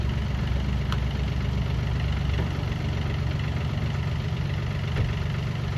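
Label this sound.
tractor engine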